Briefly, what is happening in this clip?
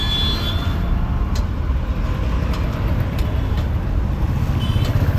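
Roadside traffic running steadily.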